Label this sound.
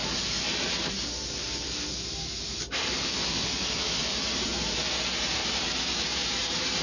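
plasma cutter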